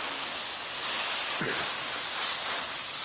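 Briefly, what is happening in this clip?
Dry fallen leaves rustling and crunching loudly as a child plunges into a leaf pile and tosses leaves, in repeated swells.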